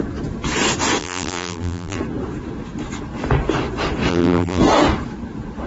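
Hands handling a hardcover book, rubbing and sliding over its textured cover as it is turned over: a run of short scraping rustles about a second in, a light knock about three and a half seconds in, then a longer rub.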